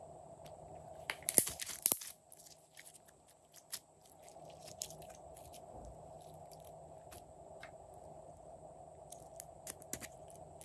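Clear slime being stretched and pressed by hand into sprinkles, making sticky crackling and popping sounds. A dense burst of loud crackles comes about a second in, then scattered clicks near the end, over a faint steady hum.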